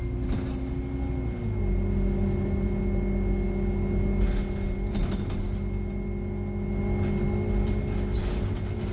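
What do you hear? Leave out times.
Scania N230UD OmniDekka double-decker bus under way, heard from the upper deck: its five-cylinder diesel engine and drivetrain run with a steady note and a thin high whine, with short rattles and knocks from the body.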